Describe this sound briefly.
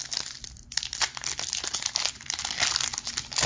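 Foil wrapper of a Panini Contenders football card pack crinkling and tearing as it is ripped open by hand.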